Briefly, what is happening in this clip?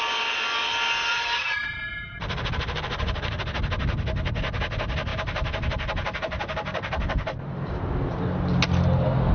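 DeWalt circular saw cutting through a thick reclaimed wood board, a steady whine with several held tones.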